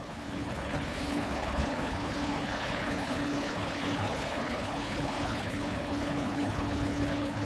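Steady machine running noise with a low hum and a steady droning tone that comes and goes.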